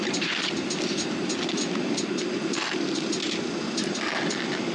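A table knife scraping across toast as it spreads jelly: a few short, dry scrapes over a steady low hum.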